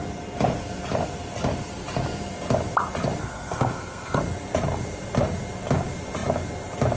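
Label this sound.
footsteps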